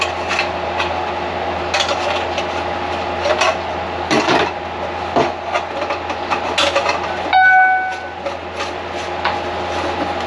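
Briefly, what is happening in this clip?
A motor hums steadily while metal clanks and rattles come at irregular intervals.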